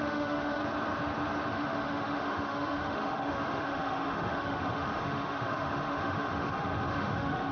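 Sur-Ron electric dirt bike's motor and drivetrain whining steadily at cruising speed, several fixed tones over a steady rush of road noise. One tone eases slightly lower near the end.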